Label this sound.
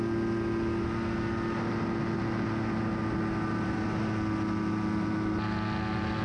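paramotor engine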